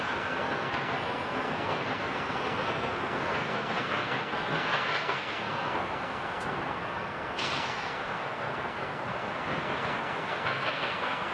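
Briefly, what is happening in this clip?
Amtrak Cascades Talgo passenger train passing at speed, its wheels rolling and clattering on the rails.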